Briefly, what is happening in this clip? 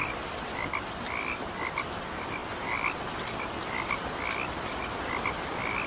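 Frogs calling.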